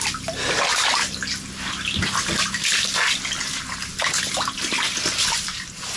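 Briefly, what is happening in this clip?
Irregular water splashes and drips with clicks and rustling as a freshly caught trout is handled and unhooked.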